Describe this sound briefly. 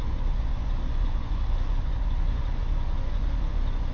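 Kenworth C500 bed truck's Cummins ISX diesel idling steadily.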